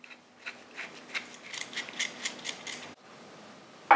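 Stainless steel exhaust clamp bolt turned by hand through its barrel fittings: a run of light metallic clicks, about four a second, that cuts off suddenly a little after three seconds in.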